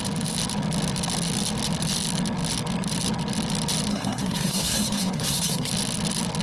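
Steady rushing road and wind noise of a bicycle ridden on a wet road, heard through an action camera's microphone, with a hiss that swells and fades.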